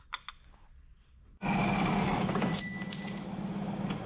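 A few light metal clinks of bar stock being handled, then about a second and a half in a horizontal metal-cutting bandsaw starts running loud, cutting through 16 mm square bar, with a steady hum and high metallic ringing from the blade. It stops abruptly near the end.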